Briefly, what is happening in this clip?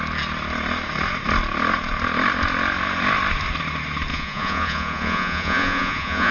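Dirt bike engine running under way, its pitch rising and falling as the throttle opens and closes, with a steady rush of noise over it.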